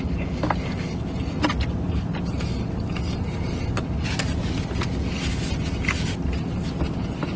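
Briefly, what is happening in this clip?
Chewing, with scattered soft clicks and rustles of a paper food carton being handled, over a steady low hum in the vehicle cab.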